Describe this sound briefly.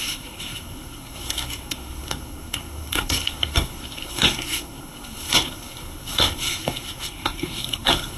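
Whittling knife slicing chips off a wooden block.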